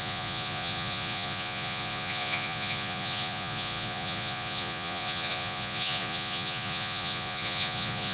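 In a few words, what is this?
running water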